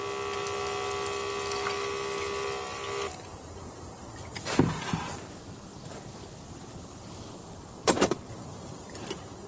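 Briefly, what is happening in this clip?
A stainless steel mess tin and a folding knife handled on a wooden table: scattered clinks and knocks of metal on wood over a steady hiss.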